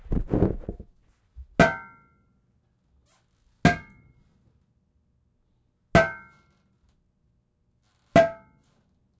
Raw audio I used for a Ren-Faire anvil sound. (In the final version, I dropped the pitch.)